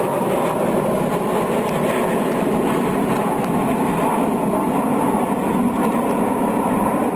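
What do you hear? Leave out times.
Jet engines of the Red Arrows' formation of BAE Hawk jets flying overhead: a loud, steady rushing noise that holds level throughout.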